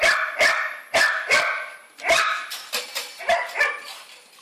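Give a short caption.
A dog barking in rapid volleys.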